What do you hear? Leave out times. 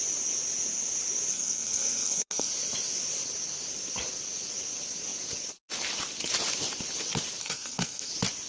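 Machete blade chopping and shaving a bamboo stick.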